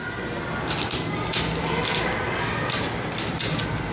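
Plastic puzzle cube being turned fast in the hands: quick, irregular clicks and clacks as its layers snap round, several close together near the end.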